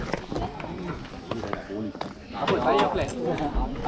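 Several people talking and calling out around the microphone, loudest near the end, with scattered sharp clicks and knocks.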